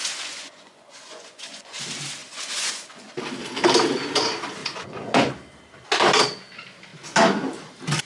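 A plastic tablecloth rustling for a moment, then classroom stacking chairs being moved about: several separate knocks and scrapes of chair legs on the floor and against desks, some with a short squeak.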